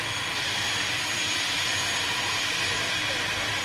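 Steady rushing hiss with a constant high whine from a parked ATR 72-600 turboprop's turbine engine running on the ground.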